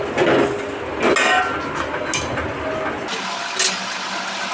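Steel ladle knocking and scraping against a stainless steel pot during stirring: about five separate clinks, the loudest one ringing briefly about a second in.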